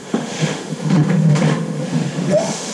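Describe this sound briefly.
Sports cards being handled and sorted by hand: rustling with irregular clicks and knocks, about five sharper ones spread through.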